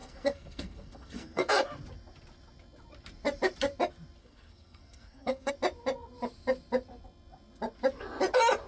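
Chickens clucking as they settle on the roost: runs of short clucks, with two louder, longer calls about a second in and near the end.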